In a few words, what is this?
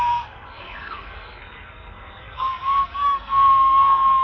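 whistling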